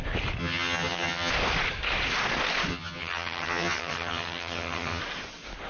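Wind buffeting the microphone of a helmet camera on a fast-moving skier, with ski edges scraping over hard, chopped snow in swelling hisses turn by turn. The noise dips briefly near the end.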